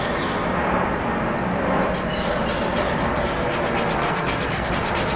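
Small hand hacksaw sawing through a plastic lure body: a faint, rasping back-and-forth. The strokes become quick and regular about two seconds in.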